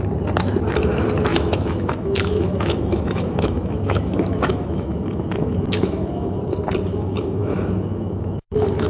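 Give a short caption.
Close-miked chewing and crunching of batter-fried chicken and noodles, with many small sharp mouth clicks and smacks scattered throughout.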